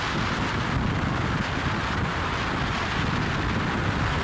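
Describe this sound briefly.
Wind buffeting the microphone on a moving motorcycle.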